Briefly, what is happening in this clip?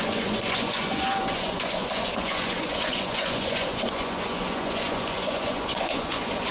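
Gloved hands squishing and rubbing whole raw pigeons in a wet marinade in a glass bowl: irregular small squelches and clicks.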